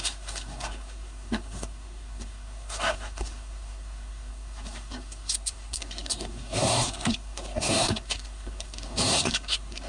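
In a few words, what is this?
utility knife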